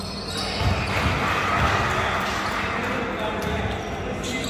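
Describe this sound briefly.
Basketball game on a hardwood court: the ball bouncing and players moving, with indistinct shouts and voices from players and onlookers, echoing in a large gym.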